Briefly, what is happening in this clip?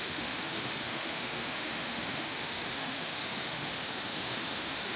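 Waterfall: a steady, hissing rush of water pouring down a rock face.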